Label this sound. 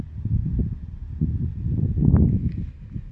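cat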